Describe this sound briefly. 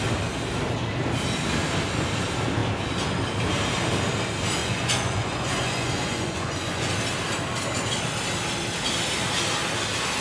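Double-stack intermodal container train rolling past at a steady pace: a continuous rumble and clatter of well-car wheels on the rails, with thin high-pitched wheel squeal over it.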